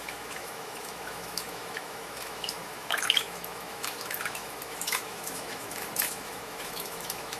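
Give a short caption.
Water dripping and splashing into a stainless steel bowl as wet pieces of pufferfish are lifted and handled over it, in irregular bursts of drips and small splashes.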